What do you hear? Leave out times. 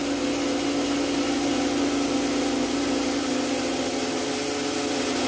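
A mini rice mill running steadily, its motor and belt-driven milling head making a constant mechanical hum with a hiss over it.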